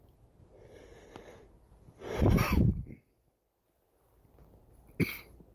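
A person close to the microphone coughs loudly about two seconds in, after a short breathy intake, then gives a second short, sharp cough near the end.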